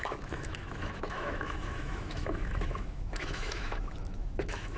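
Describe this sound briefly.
A plastic spatula stirring wet casting plaster and scraping around the inside of a plastic bucket, in an uneven run of scrapes and small knocks, as the mix is brought to a smooth, creamy, lump-free consistency.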